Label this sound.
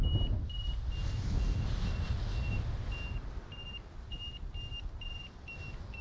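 variometer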